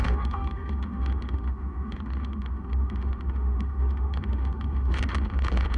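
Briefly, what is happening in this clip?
Wheeler mountain bike ridden over a dirt trail, heard from a camera mounted on its handlebars: a steady heavy low rumble.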